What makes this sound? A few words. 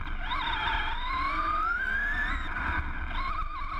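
RC car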